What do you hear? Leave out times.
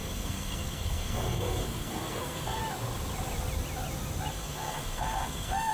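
Wetland birds calling off camera.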